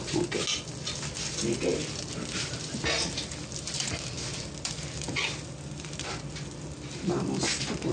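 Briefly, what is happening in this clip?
Pancake batter and butter sizzling on a hot electric griddle as batter is spooned on, with a metal spoon clinking against the glass bowl and griddle.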